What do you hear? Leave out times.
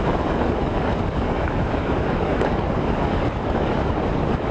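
Steady wind rush on a helmet-mounted microphone while riding a Honda ST1300 touring motorcycle, with the bike's engine and tyre noise underneath. The mic's lost windsock has been replaced with an improvised one.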